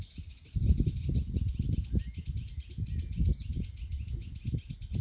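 A steady, high chorus of insects trilling, with a few short bird chirps, over irregular low thumps and rumble that are the loudest sound throughout.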